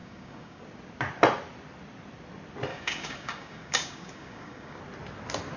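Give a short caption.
Small sharp clicks and taps of a screwdriver and loose screws against a laptop's plastic bottom case, as screws are taken out and handled. They come irregularly.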